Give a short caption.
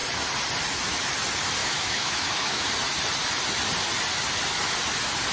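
Small waterfall pouring down a rock face into a pool: a steady, even rush of falling water.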